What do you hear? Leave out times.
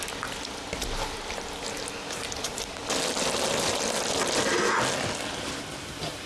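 Chicken and vegetables cooking in sauce in a steel wok, stirred with a spatula.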